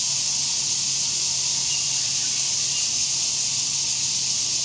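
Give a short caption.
Steady high-pitched insect chorus over a low steady hum.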